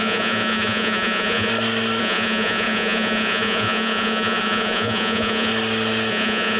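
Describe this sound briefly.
Small petrol engine of lawn-care power equipment running steadily at high speed.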